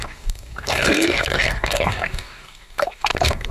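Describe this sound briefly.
Water splashing and gurgling close to the microphone, with many short sharp splashes.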